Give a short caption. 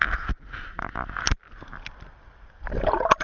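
Lake water sloshing and splashing as a hand lowers a caught largemouth bass over the boat's side for release, with scattered clicks and knocks.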